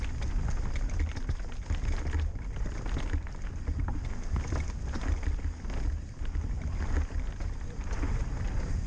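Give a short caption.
Wind buffeting a helmet-mounted camera's microphone on a fast mountain-bike descent, a loud, steady low rumble, with frequent knocks and rattles as the bike rolls over roots and rocks.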